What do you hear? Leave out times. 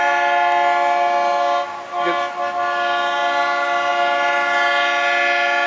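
Mount Washington Cog Railway train sounding its chord-like warning signal. There is a short toot.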